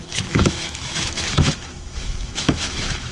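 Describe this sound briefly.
Fillet knife cutting and scraping meat off a deer leg bone, in irregular scrapes and knocks.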